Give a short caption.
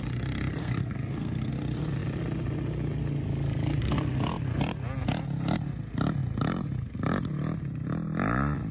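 ATV engine running on a trail, its pitch rising and falling with the throttle.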